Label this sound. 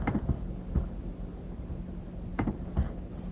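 trackpad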